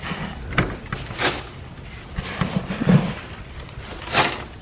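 Pine shavings rustling and scraping as a gloved hand scoops and spreads them into a plastic nest-box tray. There are several short, separate bursts of rustling, a second or so apart.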